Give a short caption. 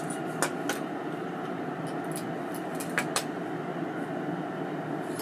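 Light metallic clicks and clinks from small parts of an ABU Ambassadeur 2500C baitcasting reel being handled.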